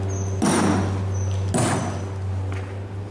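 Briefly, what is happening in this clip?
Sledgehammer striking steel wedges set in a row of drilled holes in a granite block, driving them in to split the stone.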